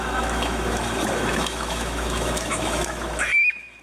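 Water splashing and churning in a stingray touch pool as the rays thrash at the surface for food, over a low steady hum. The splashing cuts off suddenly near the end, with a brief high tone.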